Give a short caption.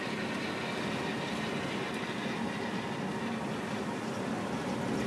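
Interior noise of a 1968 GMC 4903 coach at highway speed: its diesel engine running under the floor, with tyre and road noise, steady.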